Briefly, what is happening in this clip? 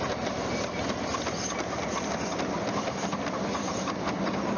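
7.5-inch gauge miniature railroad train running.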